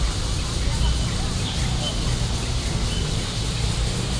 Xinlong Park, Da'an Dist. - Cicadas and Birds
in the Park, Cicadas cry, Bird calls, Traffic Sound